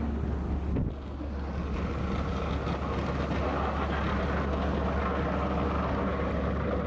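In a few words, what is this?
truck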